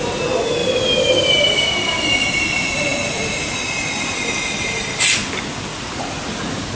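Air blown by mouth through a mouthpiece into the valve of an inflatable rubber ball: a faint thin whistle that sinks slightly in pitch as the ball fills. About five seconds in there is one short, sharp burst of noise.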